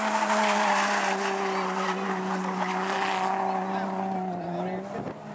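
A drift car's engine held at steady high revs through a long sideways slide, with tyres screeching on tarmac. It grows quieter near the end as the car draws away.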